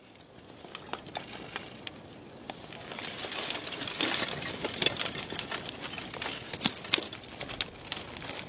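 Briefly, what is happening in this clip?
Dry kindling twigs and grass crinkling and snapping as they are handled and fed onto a freshly lit wood fire, with the fire's own crackle.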